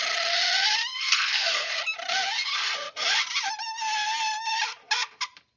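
Steel screwdriver shaft held against a block of dry ice, squealing in a wavering, high-pitched tone with brief breaks. It settles to a steadier pitch near the end and stops about five seconds in. This is the 'screaming spoon' effect: the metal vibrates from the steep temperature drop where it touches the dry ice.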